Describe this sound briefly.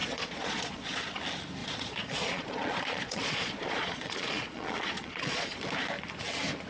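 Hands squeezing and crumbling powdery green gym chalk, a continuous irregular run of soft crunches and crackles.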